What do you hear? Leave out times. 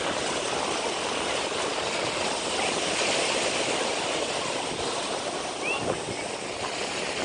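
Surf: sea waves breaking and washing up the sand.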